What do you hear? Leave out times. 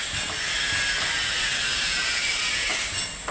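Plastic spreader scraping red spot putty across a car's painted panel to fill clear-coat runs.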